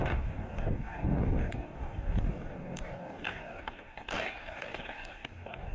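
Skateboard on asphalt: wheels rolling, with sharp clacks of the tail popping and the board and shoes landing during a flip trick, the loudest a little past four seconds in. A loud rush of noise at the very start.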